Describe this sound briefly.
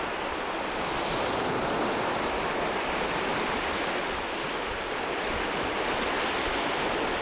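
Small waves breaking and washing up a sandy beach, a steady surf wash that swells and eases.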